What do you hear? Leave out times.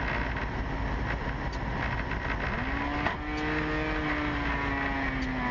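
Rans S-10 Sakota single-engine light aircraft in flight, heard from inside the open cockpit: loud, steady engine and wind noise.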